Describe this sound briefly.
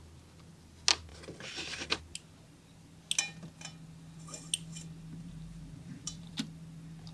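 Hands twisting 20 AWG red-and-black filament wire into a pair at a tube socket: scattered small sharp clicks and short rustles of the wire and its insulation.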